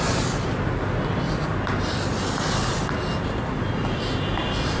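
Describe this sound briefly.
Chalk scratching across a small writing slate in short strokes as lines are drawn, with a few sharp ticks of the chalk against the slate.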